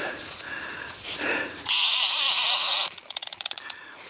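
Boat-fishing reel's drag giving line as a hooked fish runs: a loud buzzing whine for about a second, about two seconds in, then a quick run of ratchet clicks.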